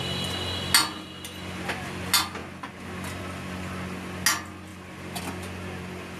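A metal cooking utensil at a dosa griddle strikes sharply three times, with a few lighter clinks between, over a steady low hum.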